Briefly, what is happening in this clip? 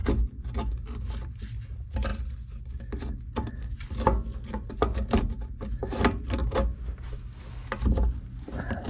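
Flathead screwdriver prying a rear drum-brake shoe out of its wheel cylinder and the shoe being worked loose by hand: irregular metal clicks, clinks and scrapes.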